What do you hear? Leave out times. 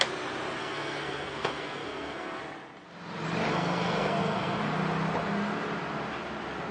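Steady low hum of a running vehicle at a car door, with a few sharp clicks from the door handle and latch.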